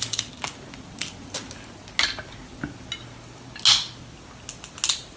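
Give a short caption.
Snow crab leg shells cracking and snapping as they are broken open and picked, with light clicks and clinks of shell and utensils on plates.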